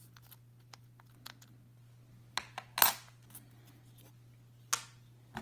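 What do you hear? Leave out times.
Small metal knife parts clicking and clinking as they are handled and set down on a wooden tabletop.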